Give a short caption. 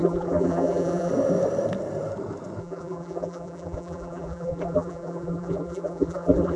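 Scuba diver breathing through a regulator underwater.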